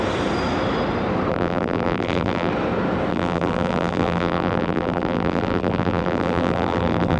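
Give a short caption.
Steady din of engines and traffic, with a few faint, short, high chirps over it.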